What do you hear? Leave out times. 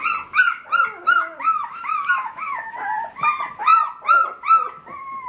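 A litter of three-week-old puppies whimpering, yipping and squealing, with many short high calls overlapping.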